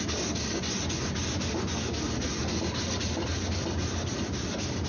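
Fine-grit sandpaper (800–1000 grit) on a flat sanding block rubbing over a hard-fill dent repair on a painted cabinet door, in short, quick, even strokes about five a second. The soft scratching is the fill being sanded level with the surrounding paint.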